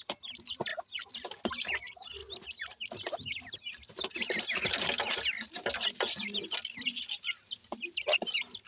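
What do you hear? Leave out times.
Francolin hen and chicks clucking and peeping while feeding, with bursts of high calls that come and go, over a steady run of small sharp taps of beaks and feet pecking and scratching in soil and pebbles.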